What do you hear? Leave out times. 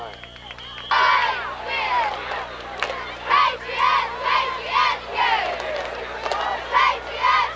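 Football crowd of spectators shouting and cheering.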